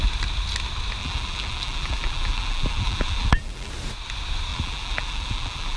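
Steady rain falling on the garden. In the first half-second, a small hand cultivator scrapes and knocks in the wet soil. About three seconds in there is one sharp, loud click.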